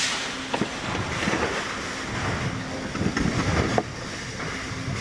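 Steady workshop machinery din with a faint low hum, and a few sharp metallic clicks from handling parts, one about a second in and one about four seconds in.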